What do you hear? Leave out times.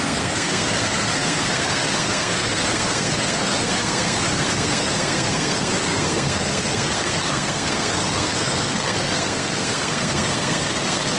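Loud, steady rush of a river in flash flood: a muddy torrent of floodwater surging down its channel.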